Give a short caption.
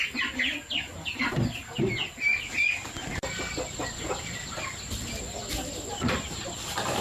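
Chickens clucking in scattered short calls, with a few sharp knocks.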